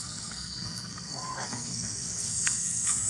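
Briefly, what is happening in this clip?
A steady, high-pitched chorus of insects buzzing in the forest.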